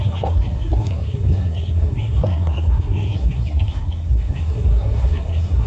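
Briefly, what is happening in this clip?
A group of newly hatched Pekin ducklings peeping steadily, many short high peeps overlapping, over a steady low rumble.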